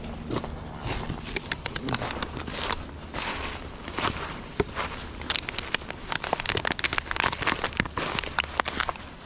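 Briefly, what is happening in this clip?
Footsteps crunching through dry leaf litter and fallen twigs, with many quick crackles and snaps as the walker moves down a wooded slope. A faint low hum runs underneath.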